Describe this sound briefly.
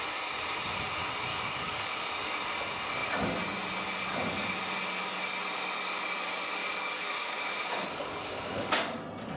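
Steam crane letting off steam.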